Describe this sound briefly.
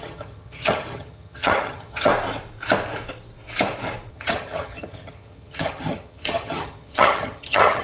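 Chef's knife slicing bell peppers on a wooden cutting board.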